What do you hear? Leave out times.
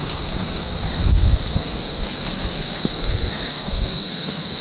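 Insects calling in a steady, unbroken high-pitched drone.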